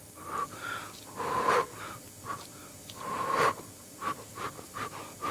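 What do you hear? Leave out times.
A person breathing heavily and audibly.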